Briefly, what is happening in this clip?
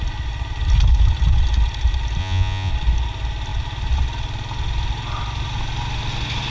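Motorcycle engine running steadily on a rough gravel road, over a heavy low rumble of wind and road noise that swells and fades several times.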